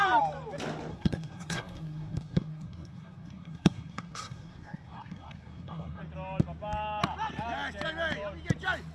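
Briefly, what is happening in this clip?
Footballs being struck hard in a shooting drill: about eight sharp, separate kicks and thuds scattered through, under a steady low hum.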